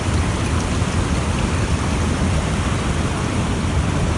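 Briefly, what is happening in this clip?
A small woodland stream running over rock.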